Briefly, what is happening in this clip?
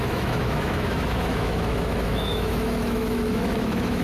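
Busy road traffic: a truck's diesel engine running close by.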